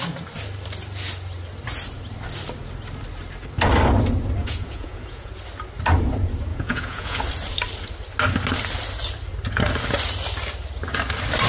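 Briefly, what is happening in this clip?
Irregular knocks and clinks of hard objects being handled, like pots, dishes and utensils, over a low steady hum.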